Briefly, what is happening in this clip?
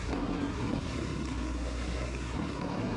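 Motorcycle engine running steadily while ridden, its pitch rising and falling with the throttle.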